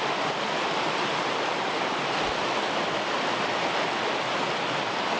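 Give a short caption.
A fast-flowing stream rushing over rocks.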